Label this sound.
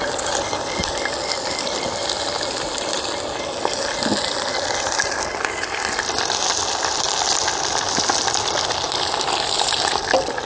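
frying food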